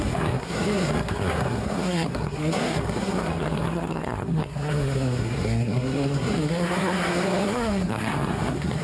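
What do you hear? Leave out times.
DJI Phantom quadcopter's motors and propellers buzzing loudly in flight, heard from on board the drone.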